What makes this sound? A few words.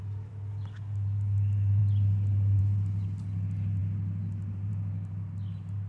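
motorcycle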